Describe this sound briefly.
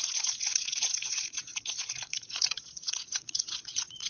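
Clear cellophane lollipop wrapper crinkling and crackling as it is pulled off a swirl lollipop. Scattered light clicks and a brief rustle come first.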